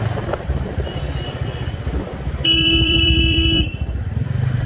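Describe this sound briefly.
Motorcycle engine running steadily under way in traffic, its low drone stepping up and down with the revs.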